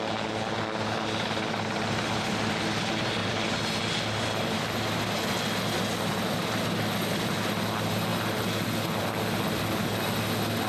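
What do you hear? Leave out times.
Marine One, a Sikorsky VH-3D Sea King helicopter, hovering and coming in to land, its twin turboshaft engines and main and tail rotors running at a steady, loud level.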